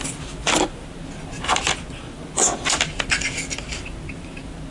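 Tattoo machine kit parts being handled and fitted together by hand: a scattering of short, faint scrapes, rustles and small clicks, the clearest about two and a half seconds in.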